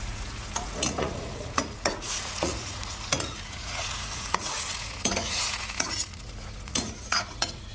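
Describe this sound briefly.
Sliced vegetables sizzling in oil in a stainless steel frying pan.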